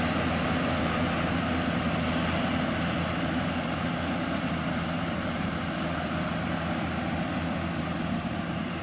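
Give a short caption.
Yanmar AW70GV crawler combine harvester running as it cuts rice, a loud steady engine hum.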